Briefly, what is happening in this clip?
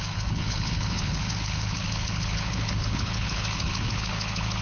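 A farm tractor's diesel engine running steadily as it pulls a fertilizer spreader, with a fast, even beat.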